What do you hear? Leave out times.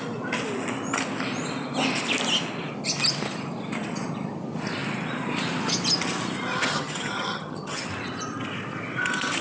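Birds chirping and calling, with footsteps on a wet dirt road and steady outdoor background noise.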